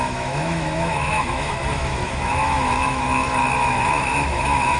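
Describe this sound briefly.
Jet ski engine running at speed, its pitch wavering up and down with the throttle, over a steady rush of water.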